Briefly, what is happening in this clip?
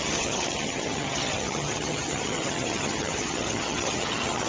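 River water rushing, a continuous, even sound.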